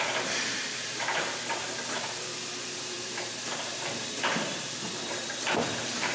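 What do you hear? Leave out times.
Irregular metal knocks and clanks, about six of them.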